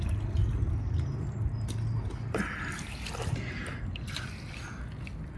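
A hand moving and sifting through water and hornwort pond weed in a plastic bucket: soft splashes, drips and small clicks, over a low hum that stops about one and a half seconds in.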